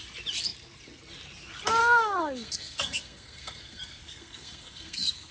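Small birds chirping and twittering in an aviary, short high calls scattered throughout. About one and a half seconds in comes one louder, drawn-out cry that falls in pitch.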